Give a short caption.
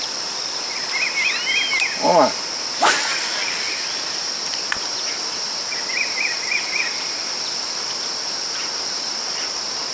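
Insects droning steadily and high.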